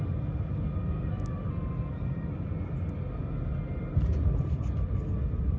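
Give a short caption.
Airliner cabin noise during the landing rollout.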